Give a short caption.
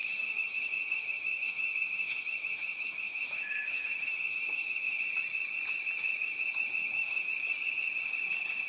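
Chorus of rainforest insects: a steady, dense high trilling in two pitch bands.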